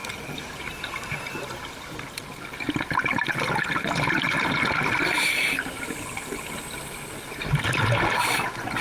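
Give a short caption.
Scuba breathing heard underwater.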